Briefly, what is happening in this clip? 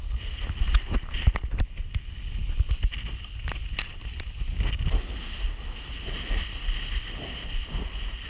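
Wind buffeting the microphone of a camera on a windsurf rig, with water rushing and splashing as the board planes over choppy water. Frequent sharp slaps of spray and chop come through.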